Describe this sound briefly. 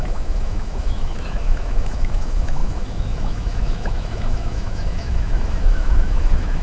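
Wind buffeting the microphone in a low, uneven rumble, over small waves lapping and splashing against a floating jetty.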